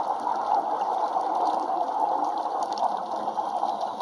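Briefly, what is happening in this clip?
Scuba diver's regulator breathing, recorded underwater.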